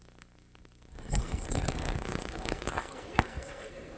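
Lecture-hall room noise that comes up suddenly about a second in: a murmur of voices with scattered knocks and clicks, the sharpest near the end.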